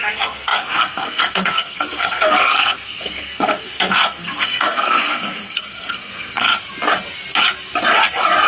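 A metal spoon stirs and scrapes chopped vegetables and masala around a metal kadai. It makes frequent sharp clinks of metal on metal at an uneven pace, over the light sizzle of frying.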